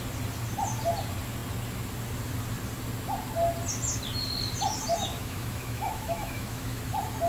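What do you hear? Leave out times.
An owl calling.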